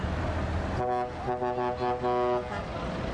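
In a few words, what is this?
truck horn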